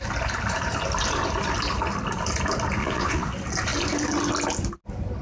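Water poured from a glass into a glass bowl of churned curd, thinning it into buttermilk: a steady, faint pour that stops about five seconds in.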